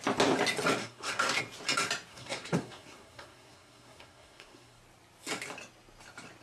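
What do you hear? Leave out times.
Small Christmas ornaments clinking and rattling against each other and a clear jar as a cat bats and kicks at it on a carpet.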